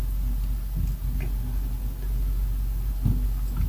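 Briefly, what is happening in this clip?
A steady low hum with faint scattered clicks.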